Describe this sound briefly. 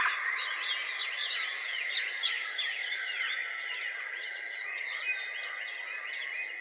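Natural chorus of birds chirping and whistling over a steady, high insect-like trill.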